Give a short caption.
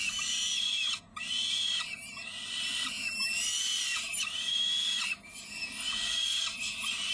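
Peregrine falcon chicks giving high, harsh begging calls while the adult feeds them.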